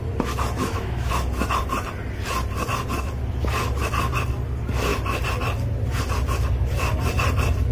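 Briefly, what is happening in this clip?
Hand-held grinding stone rubbed back and forth on a flat stone slab (sil-batta), giving salt ground with green and red chillies and cumin a last light grind.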